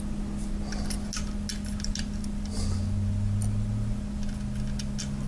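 Light, irregular clicks and ticks of steel tweezers and small plastic gears being handled and set into the plastic case of a quartz clock movement, over a faint steady low hum.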